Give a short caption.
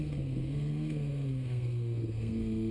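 Supercharged Opel Speedster engine heard from inside the cabin under hard acceleration: the revs climb and drop sharply at each gear change.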